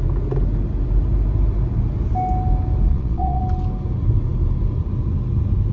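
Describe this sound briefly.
Steady low rumble of a car's engine and tyres on the road, heard from inside the cabin while driving.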